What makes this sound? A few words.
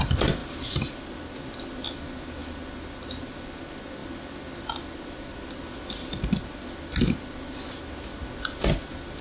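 computer keyboard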